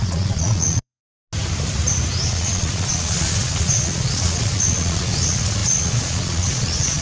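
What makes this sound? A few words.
forest ambience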